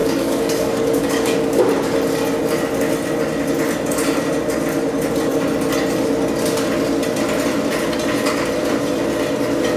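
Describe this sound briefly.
SEM Model 2-SSD solid-state disintegrator running with a steady motor hum while its cutting chamber crunches and rattles through memory modules and circuit boards fed in by hand.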